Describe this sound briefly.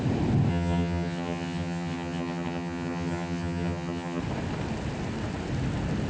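Heavy rain pouring steadily in a thunderstorm.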